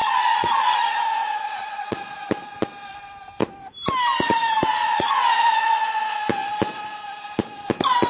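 Banshee 30-shot fireworks cake firing volleys of screaming whistles. Each whistle sags slightly in pitch and fades over about four seconds, with fresh volleys about four and eight seconds in. Sharp pops and bangs go off throughout.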